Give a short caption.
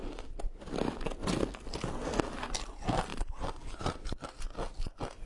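Ice coated in matcha powder being bitten and chewed close to the microphone: a dense, continuous run of sharp crunches and crackles.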